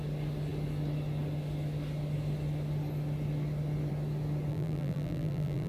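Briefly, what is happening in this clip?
A steady low machinery hum: one deep tone with a fainter one above it, over a low rumble.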